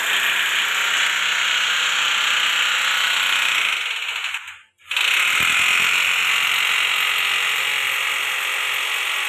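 Cordless power drill running steadily as it drills into the wall, in two long runs with a short stop about four and a half seconds in.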